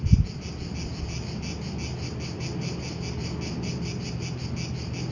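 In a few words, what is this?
cicada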